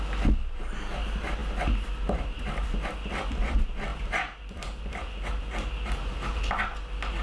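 A metal spoon scraping seeds from a split vanilla pod on a wooden chopping board: short, irregular scratches with a couple of sharp knocks on the board, one about half a second in and a louder one about three and a half seconds in.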